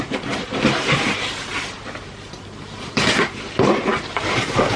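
Cardboard delivery box being opened by hand: the flaps rustle and scrape as they are pulled apart, with a sharp knock a little under four seconds in.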